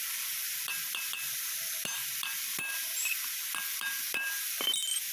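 Hammer striking a steel punch held against the nut on a tractor's front-axle pinion shaft: about ten sharp metallic taps at uneven intervals, each with a brief ring, over a steady hiss.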